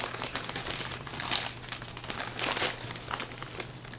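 Collapsible cat tunnel crinkling and rustling as a kitten scrambles through it, in irregular bursts that bunch up twice in the middle.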